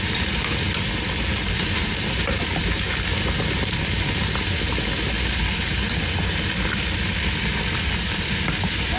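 Pot of water bubbling steadily with rice and sweet potato chunks in it, stirred by a spoon that clicks against the pot now and then.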